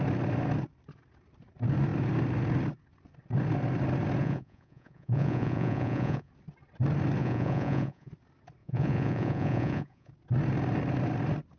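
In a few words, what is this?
serger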